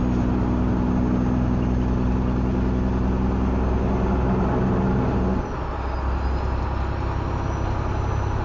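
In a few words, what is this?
engine brake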